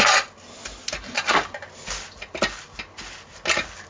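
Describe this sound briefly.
Metal kitchen tongs scraping and clattering against a stainless steel pan full of panko breadcrumbs.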